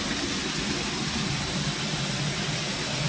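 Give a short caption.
Steady rush of falling water from a small waterfall splashing down the rock.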